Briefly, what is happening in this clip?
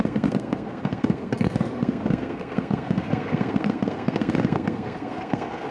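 Kerala temple-festival fireworks (vedikkettu) in a massive barrage: loud explosions following one another so fast that they merge into an almost unbroken, rapid crackling and banging.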